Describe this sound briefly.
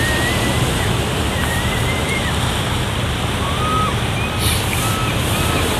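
Steady wash of small waves on a rocky shore with wind on the microphone. A few thin whistled calls come through.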